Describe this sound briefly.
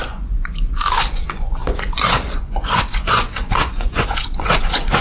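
Close-miked eating: crunchy bites and wet chewing of pickles and other board food, with many short, sharp mouth clicks and crunches.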